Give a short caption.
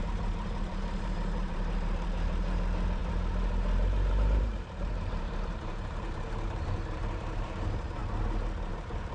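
Praga V3S trial truck's diesel engine working under load off-road, its revs swelling and falling several times.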